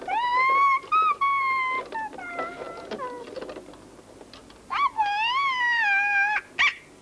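A young child's high wordless singing: two long held phrases, the first stepping down in pitch near its end, the second a wavering held note, followed by a short yelp.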